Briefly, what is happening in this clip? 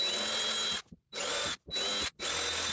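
Cordless drill boring the first, smaller pilot holes through the plastic rim of a Pelican Trek 60 sled.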